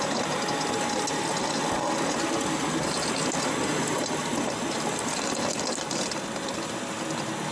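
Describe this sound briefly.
Underwater sound inside a crab trap: a steady mechanical hum with a few faint held tones, and many small clicks and crackles throughout.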